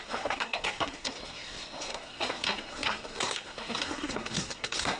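Machete striking and splitting a bamboo pole held upright on a wooden chopping block: an irregular run of sharp cracks and knocks, several a second.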